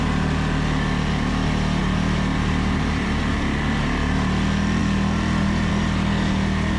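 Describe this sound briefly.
ATV engine running steadily while being ridden off-road, its note shifting up and down a little as the throttle changes.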